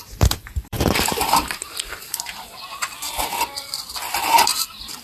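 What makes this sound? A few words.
animal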